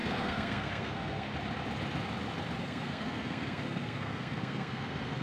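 A motor vehicle's engine running steadily while it rides through a flooded street, heard as even engine and road noise.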